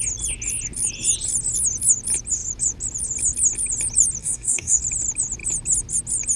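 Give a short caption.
House finch nestlings begging for food: a rapid, high-pitched chatter of calls while the adult feeds them. The chatter runs unbroken for most of the time.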